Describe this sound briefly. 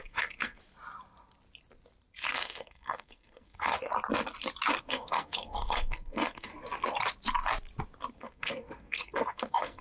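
Close-miked eating of bone-in raw gizzard shad: crisp crunching bites and wet chewing as the soft bones are chewed through.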